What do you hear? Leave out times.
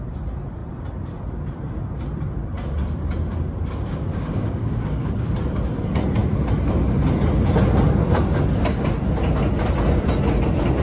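New York City subway train running along the elevated steel line.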